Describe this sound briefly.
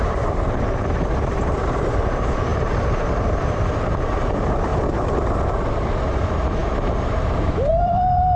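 Wind buffeting the microphone and tyre rumble from a moving electric off-road scooter, with a faint motor whine that rises in places.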